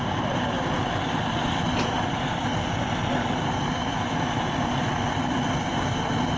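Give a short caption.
Hand-held gas torch burning steadily, heating a copper pipe coupling for soft soldering.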